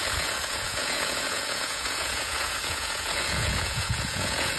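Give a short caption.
A cordless 6-inch mini chainsaw running, its electric motor and chain cutting into a small trunk, with a few heavier knocks along the way.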